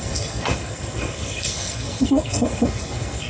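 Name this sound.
leash clip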